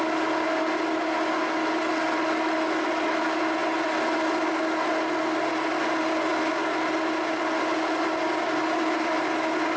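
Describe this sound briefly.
Steady, loud droning hum of a Salish-class ferry's machinery running at idle, one strong held tone with its overtones, unchanging throughout.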